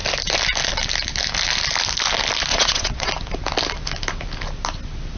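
Thin clear plastic bag of mints crinkling as it is handled and opened, a dense crackle for about three and a half seconds, then a few scattered crinkles.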